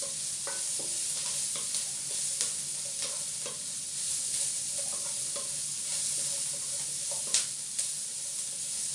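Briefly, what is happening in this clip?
Sliced onions sizzling in rendered chicken fat in a wok, stirred with a wooden spatula that scrapes and now and then knocks against the pan. The sizzle is steady.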